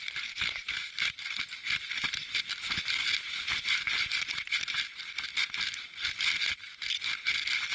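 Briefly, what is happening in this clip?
Continuous irregular rattling and clicking from a camera and its mount worn on a dog, jostled as the dog moves about.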